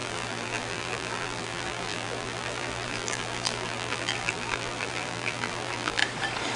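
Chopsticks stirring and lifting instant ramen noodles in a ceramic bowl: scattered light clicks and taps, more of them in the second half, over a steady low hum.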